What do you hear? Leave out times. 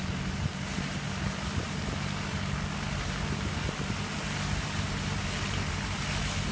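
Four-wheel-drive vehicle's engine running steadily at low speed, a constant low hum, with road noise from rolling over a rough, muddy dirt track and wind on the microphone.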